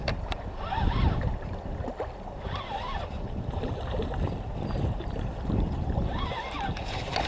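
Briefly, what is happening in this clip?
Wind buffeting the microphone over water washing on a rocky shore.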